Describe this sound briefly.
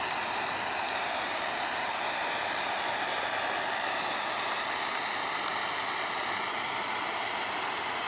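Jeweller's gas soldering torch flame hissing steadily as it heats the solder joins on a twisted-wire ring blank.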